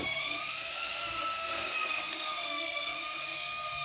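A small electric motor whining steadily: several high thin tones held together and drifting slightly in pitch.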